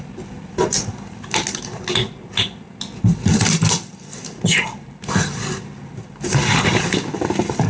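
Cardboard shipping box being opened by hand: a run of sharp crackles and knocks as the flaps are bent back and handled, then longer scraping rustles of cardboard rubbing on cardboard, the longest about six and a half seconds in.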